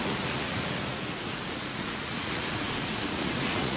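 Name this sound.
ocean waves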